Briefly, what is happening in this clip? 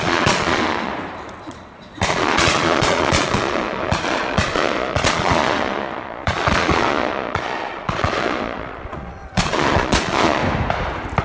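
Shotguns firing repeatedly, each sharp report trailing off in a long echo.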